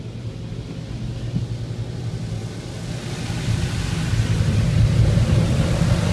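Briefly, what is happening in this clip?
Touchless car wash machinery heard from inside the car: a steady hum from its pumps and motors.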